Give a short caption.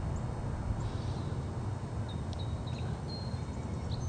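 Steady low rumble of heavy trucks' diesel engines idling or crawling.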